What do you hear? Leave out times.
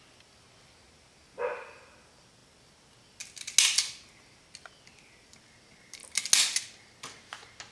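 All-metal zip tie gun cinching nylon zip ties tight and snipping off their tails, with rustling as the ties are pulled through.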